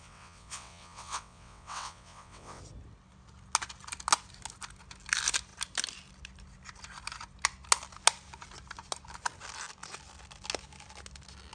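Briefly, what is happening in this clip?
Plastic stickers and wrapping being peeled, torn and crinkled off a hard plastic L.O.L. Surprise ball, with scattered sharp clicks and snaps as the plastic shell is handled and pried at.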